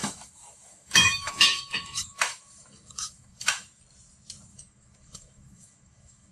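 Metal-on-metal clanks and clinks, some ringing briefly, as a steel valve wrench works the handwheel of a steam block valve being opened. The clanks come in a quick cluster in the first half, then thin out to a few fainter taps.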